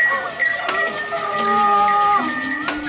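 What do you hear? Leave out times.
Wordless female singing in overlapping voice lines, with wavering vibrato, long held notes and slow sliding falls in pitch.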